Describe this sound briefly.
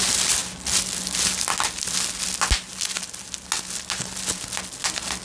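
Bubble wrap being popped by hand: sharp, irregular pops, some in quick runs, over the crinkling of the plastic sheet.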